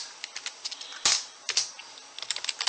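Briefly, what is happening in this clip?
Keys of an RGB-backlit Corsair computer keyboard clicking under fast typing, in quick flurries of keystrokes broken by short pauses.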